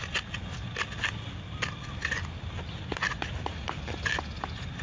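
Coconut shell halves being handled, with about a dozen short, irregular clicks and scrapes as a hand works the white flesh inside the shell.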